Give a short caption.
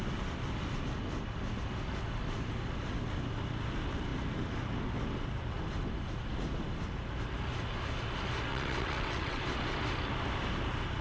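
Honda Super Cub C125's single-cylinder four-stroke engine and exhaust running steadily under way, with wind rushing over the microphone.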